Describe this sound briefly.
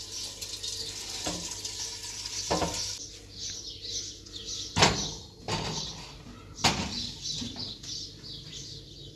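Pots, dishes and utensils being handled during cooking: irregular clinks and knocks, a few louder clatters among them.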